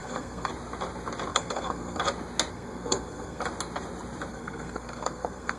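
Hand screwdriver working the blade-iron screws on a ceiling fan's motor hub: irregular sharp metal clicks, roughly two a second.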